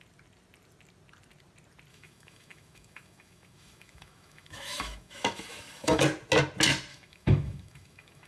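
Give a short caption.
Cat lapping water from a stainless steel bowl, a run of faint soft ticks.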